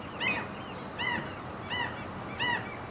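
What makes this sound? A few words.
gull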